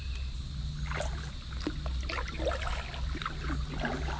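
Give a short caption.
Paddle strokes moving a Moken 12.5 V2 kayak along a river: irregular small splashes.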